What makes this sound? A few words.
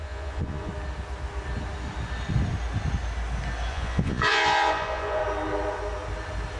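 train horn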